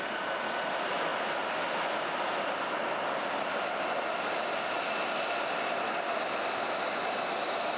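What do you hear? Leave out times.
Lockheed Martin F-35 Lightning II's single Pratt & Whitney F135 turbofan running at taxi power: a loud, steady jet noise with a high whine of several steady tones.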